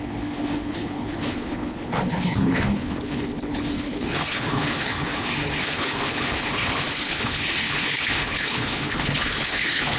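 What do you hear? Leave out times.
Kitchen tap running into a stainless-steel sink, the stream splashing over a boiled corn cob held under it and onto a plate beneath.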